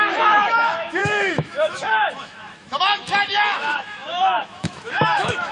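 Players on a football pitch shouting and calling to one another in short calls, with one sharp knock about four and a half seconds in.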